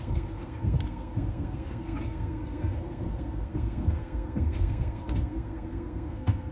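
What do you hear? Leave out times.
Steady low rumble of a train running on rails, heard from inside a passenger coach, with a faint steady hum and scattered sharp metallic clicks and clanks.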